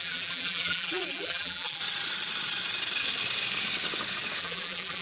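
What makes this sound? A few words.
toy train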